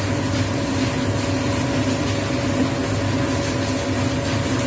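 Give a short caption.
Steady machine hum with several held tones, over squid and green bell pepper frying in a wok.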